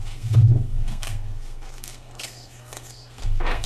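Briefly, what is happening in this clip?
Baseball trading cards being handled and slid through a stack by hand, with a few sharp snaps.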